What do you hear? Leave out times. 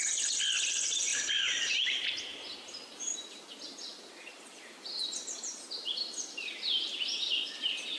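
Many songbirds chirping and twittering together in quick, high calls, a birdsong ambience track.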